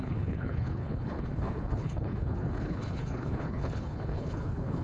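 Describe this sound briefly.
Steady wind rush over the microphone of a camera on a moving vehicle, with the vehicle's engine and road noise running beneath.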